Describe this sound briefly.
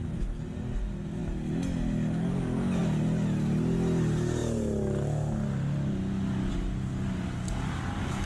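All-terrain vehicle (ATV) engines running steadily.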